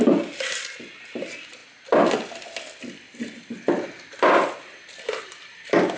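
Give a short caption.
A dog chewing a frozen raw chicken back, with irregular crunches of frozen meat and bone and quieter gnawing between them.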